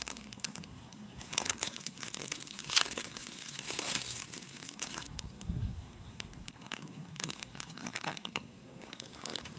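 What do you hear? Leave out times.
Clear plastic bread-bun wrappers crinkling in irregular spurts as they are handled and turned over.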